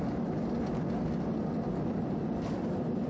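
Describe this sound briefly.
Jet airliner's engines at takeoff thrust, heard from inside the cabin: a steady, loud rushing noise through the takeoff roll and liftoff, with no break or change in level.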